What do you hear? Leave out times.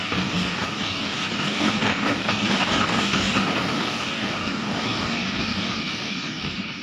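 Pakistan Railways passenger train running past at speed, its wheels clattering over the rail joints. The sound builds as the train nears and draws level.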